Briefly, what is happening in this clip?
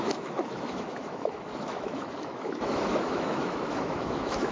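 Shallow river rapids running over rocks, heard close from a packraft floating through them, with scattered short knocks.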